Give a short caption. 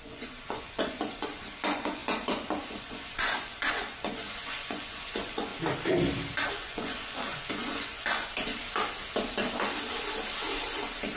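Metal ladle knocking and scraping against a metal wok as chopped tomatoes are stirred and mashed while they fry, with a steady sizzle underneath.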